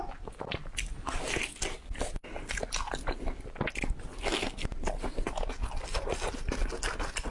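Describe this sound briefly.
Close-miked eating sounds: biting into and chewing a fried red bean paste puff, with many irregular small crunches and clicks from the fried, sugar-dusted crust.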